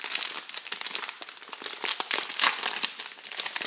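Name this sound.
foil packet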